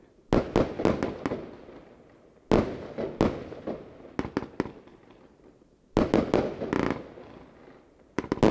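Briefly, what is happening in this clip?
Lesli Tsunami of Gold 144-shot, 25 mm compound firework cake firing volley after volley: quick clusters of sharp shots with short pauses between them.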